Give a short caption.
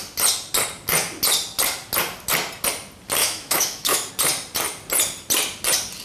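Wooden pepper mill being twisted to grind pepper.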